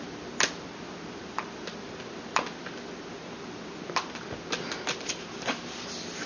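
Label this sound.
handling noise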